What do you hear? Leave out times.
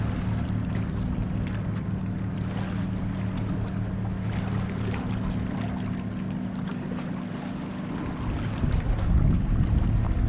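Wind buffeting an action camera's microphone at water level while a kayak is paddled along rocks, with water sloshing against the hull and rocks.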